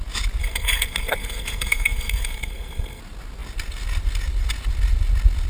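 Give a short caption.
Cross-country skis running over a groomed snow trail, with scattered sharp clicks as the poles plant.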